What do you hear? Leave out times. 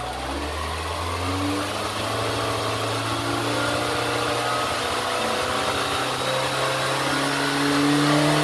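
Yamaha XJR400R's air-cooled inline-four engine revved.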